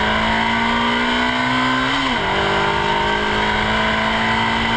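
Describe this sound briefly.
Suzuki Swift Sport rally car's four-cylinder engine pulling hard at full throttle, heard from the front bumper. Its pitch climbs steadily through the gears.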